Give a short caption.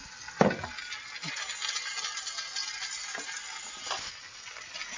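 Sliced squash and onions frying in butter in a skillet, sizzling steadily.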